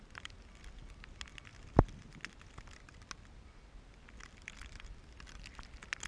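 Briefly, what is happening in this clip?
Crunching and crackling of deep fresh snow as the Siberian husky bounds through it, a scatter of short crisp crunches.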